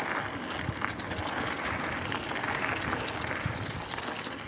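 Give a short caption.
Mountain bike rolling along a dirt trail: a steady rush of tyres over the ground and dry fallen leaves, with scattered clicks and rattles of the bike over bumps.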